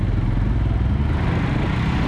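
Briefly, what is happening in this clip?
Suzuki GSX-R motorcycle engine idling steadily.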